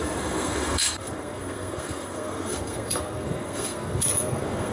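Sharp metallic clinks and taps of metal parts or tools being handled and struck: three louder hits, about a second in, about three seconds in and a second after that, with a few fainter taps between, over a steady background hum.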